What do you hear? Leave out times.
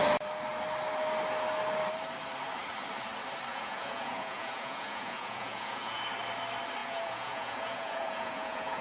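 Portable carpet extractor's suction motor starting up with a rising whine and running steadily as its hand tool is worked over a car floor mat, shampooing the carpet.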